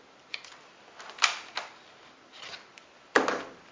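Plastic clicks and knocks from an ASUS U31JG laptop as its battery is fitted into the bay and the laptop is turned over and set down on the table, with the loudest knocks near the end.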